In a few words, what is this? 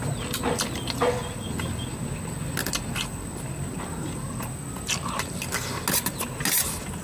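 spoon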